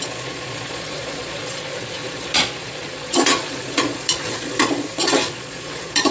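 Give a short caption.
A metal slotted spoon scrapes and clinks against an aluminium pressure cooker as thick carrot halwa is stirred, in several short bouts, over a faint steady sizzle from cooking in ghee.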